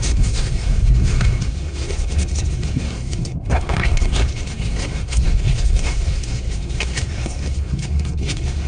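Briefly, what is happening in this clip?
Wet scouring sponge scrubbing a live crab's shell and claws in vinegar-and-lime water: an irregular run of small scratches and clicks.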